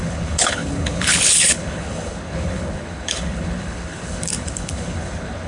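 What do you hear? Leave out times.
Thin circuit-board strips clattering as they are handled and dropped into a glass jar of acid-peroxide solution.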